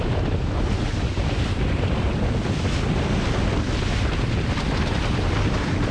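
Steady rush of wind buffeting the microphone over water hissing along the deep-V hull of a Reflex Chianti 705 running at speed through light chop.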